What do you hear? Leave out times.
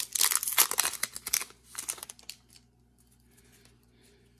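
Topps Opening Day baseball card pack wrapper being torn open and crinkled.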